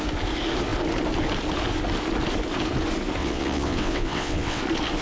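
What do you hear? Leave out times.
Wind buffeting the microphone over a steady low hum.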